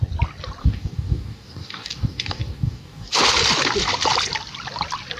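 Shallow muddy water splashing and sloshing as a bamboo plunge-basket fish trap is worked down into a flooded field by hand. Light drips and small splashes, then a sudden loud splash about three seconds in that dies away over a second or so.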